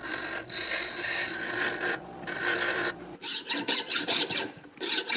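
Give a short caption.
Bench grinder grinding weld beads down on a steel shaft.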